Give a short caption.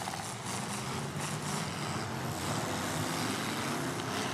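Many demolition derby cars' engines revving up and down at once, with a few sharp crunching impacts as the cars ram each other.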